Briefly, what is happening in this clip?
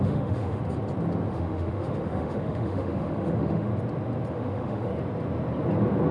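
A car driving at speed on a highway.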